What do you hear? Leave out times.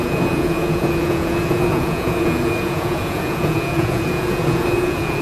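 Cable car station drive machinery running: a steady mechanical hum carrying a constant high whine and a lower steady tone.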